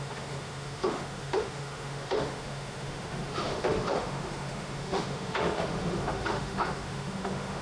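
Irregular light metallic clicks and taps as a replacement sway bar link's threaded stud is worked into its bracket and a nut is started on it by hand, over a steady low hum.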